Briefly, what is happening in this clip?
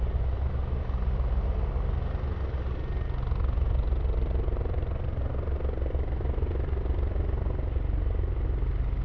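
Bell 430 twin-turbine helicopter hovering low and air-taxiing in to land: a steady low rotor beat with a thin, steady high turbine whine over it.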